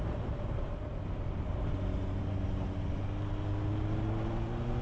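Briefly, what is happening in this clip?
Motorcycle engine running under way, with steady wind and road noise.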